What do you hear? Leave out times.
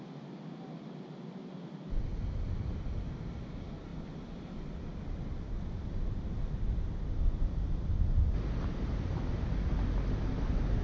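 Wind buffeting an outdoor camera microphone: a steady rushing noise with a heavy, uneven low rumble.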